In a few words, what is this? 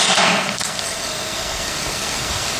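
revolver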